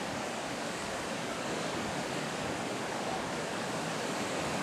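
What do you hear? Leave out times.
Caribbean Sea surf breaking on a rocky shore: a steady rush of waves.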